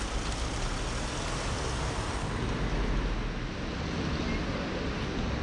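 Steady wind rumble on an action camera's microphone over the hiss of traffic on wet city streets.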